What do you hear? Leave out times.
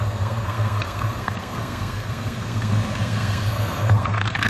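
Suzuki Raider R150 Fi motorcycle engine running steadily under way, with wind noise on the camera's microphone, growing gradually louder.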